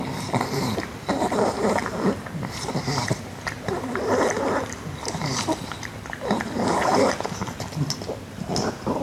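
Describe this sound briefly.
A pug gnawing on a chew treat, making faint, irregular chewing and mouthing sounds.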